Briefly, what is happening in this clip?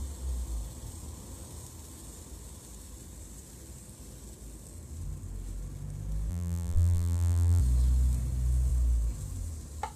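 Cocoa pancake batter sizzling faintly in a hot non-stick frying pan as it is poured in and cooks over low heat.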